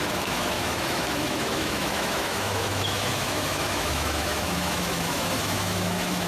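Steady rushing of an indoor ornamental fountain's running water.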